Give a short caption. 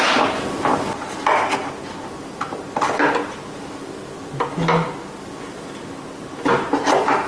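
Hard plastic clicking and knocking at irregular intervals as a Chrysler Pacifica tail light assembly is handled and its bulb sockets are twisted and locked into the housing, with some rattle from the wiring harness.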